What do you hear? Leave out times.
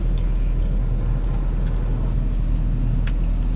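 Steady low hum of a car idling, heard inside the cabin, with faint scattered clicks and rustles of fries being eaten from a paper carton.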